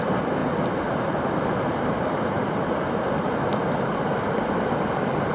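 Steady rush of a shallow river tumbling over rocks and boulders through a rapid.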